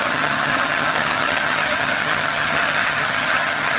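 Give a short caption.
Eurocopter EC135 helicopter running on the ground.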